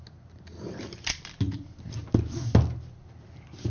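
Utility knife slicing packing tape along the seams of a cardboard box: a handful of short, sharp cutting and scraping strokes, with knocks from handling the box.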